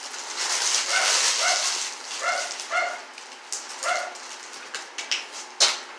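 A small dog off to the side barking in short repeated yaps, roughly one every half second with pauses in between, while paper wrappers crinkle and rustle.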